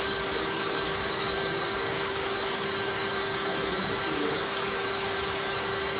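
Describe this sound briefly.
Cordless drill running at a constant speed, spinning a homemade wooden centrifuge rotor: an even whirr with one steady tone that holds its pitch throughout.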